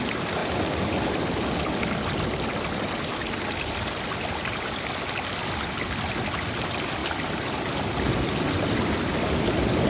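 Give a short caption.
Lake Michigan waves washing in over a stony shore, water rushing and trickling between the rocks.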